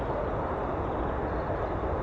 вулиця Шмідта, місто Костянтинівка, Donetsk Oblast, Украина - Животные в промзоне
Лай собак и другие интершумы
Звук:
Zoom H2n
Donetsk Oblast, Ukraine, 18 October